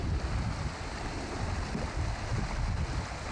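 Steady rush of river water running over shallow riffles, with low, uneven buffeting on the microphone.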